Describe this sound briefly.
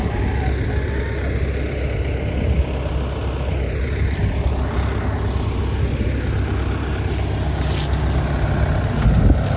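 Komatsu WB140 backhoe loader's diesel engine running steadily as the machine works its loader bucket through soft mud.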